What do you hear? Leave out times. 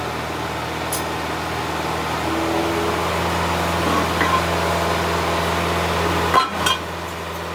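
Hydraulic press running with a steady low hum while its ram presses on a truck rear axle housing. Sharp metal clinks and knocks come through it.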